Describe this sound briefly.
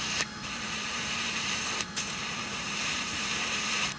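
Electric welding arc on steel from a TIG torch: a steady hiss that breaks off and restarts several times as the welds are laid, with a few sharp clicks.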